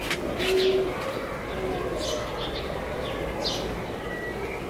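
A dove cooing softly, a short low note twice, with small birds chirping now and then. A few light flaps and rustles of a sheet being shaken out and hung on a clothes airer come in the first second.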